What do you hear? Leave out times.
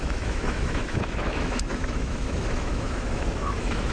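Wind rushing over the bike-mounted camera microphone as a mountain bike rolls downhill, with tyres running over dry, sandy, loose dirt.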